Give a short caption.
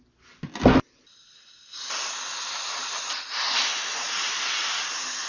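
Moulding sand being worked in a sand-casting flask: a steel bar scraped across the flask top to strike off the sand, a sharp knock.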